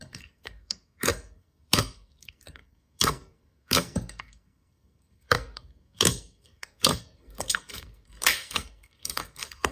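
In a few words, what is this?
slime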